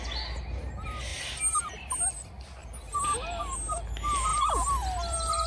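Puppies squeaking and whining in short, gliding high notes as they play-fight over a rope toy, with small birds chirping in the background.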